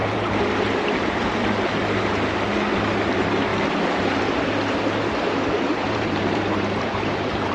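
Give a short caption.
A creek running full, water rushing steadily over small drops.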